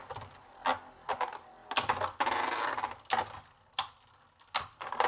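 Two Beyblade Burst spinning tops clashing in a plastic stadium. Sharp plastic clacks come at uneven intervals, with a longer rattling scrape of grinding contact about one and a half seconds in.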